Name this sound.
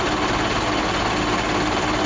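truck engine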